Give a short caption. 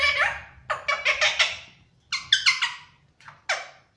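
Indian ringneck parrot vocalising.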